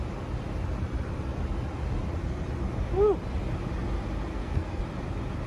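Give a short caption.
Steady low rumble of a Subaru's engine and tyres, heard from inside the cabin as it drives slowly over a snow-covered dirt road.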